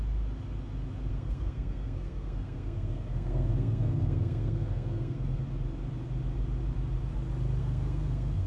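A steady low rumble that swells in the middle and eases off near the end.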